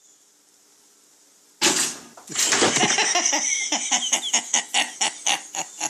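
Pop-up toaster springing up with a sudden loud clack, followed by a run of quick repeated bursts, about four a second, that cut off abruptly.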